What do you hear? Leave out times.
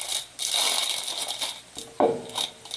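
Plastic wrapper being torn and crinkled off a stack of Topps baseball cards, in irregular bursts.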